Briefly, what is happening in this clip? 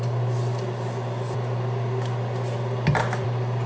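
Microwave oven heating a bowl of oatmeal.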